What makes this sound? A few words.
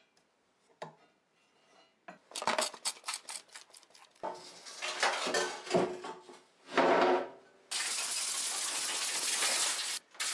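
hammer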